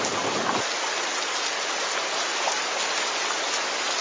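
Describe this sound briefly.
Steady rushing hiss of falling water splashing down over rock, a waterfall's continuous spray.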